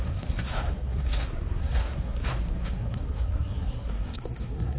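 Footsteps crunching over dry fallen leaf litter, about two steps a second.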